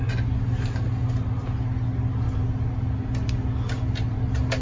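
Steady low machine hum, with a few faint small clicks in the second half from a screwdriver working the terminal screws of a GFCI outlet to free its wires.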